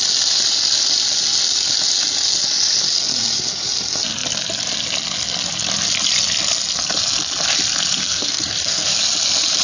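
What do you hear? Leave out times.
Hilsa fish frying in hot oil in a wok.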